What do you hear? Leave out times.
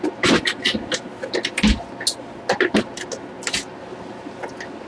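Packaging being handled by hand: an irregular run of sharp clicks, taps and crinkles.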